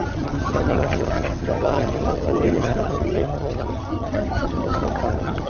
Benkovac, Benkovački sajam, Kroatien - Walk over the fair
Benkovacki sajam is an open air trade fair close to Benkovac. It takes place on the 10th of every month and is said to be the biggest in Dalmatia with thousends of visitors. You can buy vegetables and fruits, car tires, furniture, tools, pottery, homemade products, clothes, chicken, pigs, dogs, cattle ... A great possibility for the people to share news and meet each other.
Croatia, 10 October 2013, ~11:00